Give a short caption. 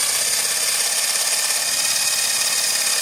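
Cordless drill turning a 20 mm spade bit as it bores into a wooden board.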